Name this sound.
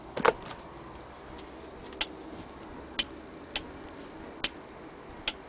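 handling noise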